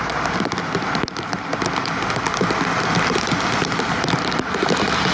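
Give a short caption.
Rain falling on a hard surface close by: a dense, steady hiss with many separate drop hits.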